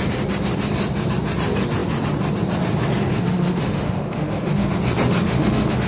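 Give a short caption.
A red abrasive block rubbed rapidly back and forth along a rusted sword blade, scrubbing off the rust crust, with a few short pauses between runs of strokes.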